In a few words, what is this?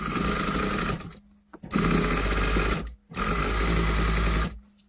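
sewing machine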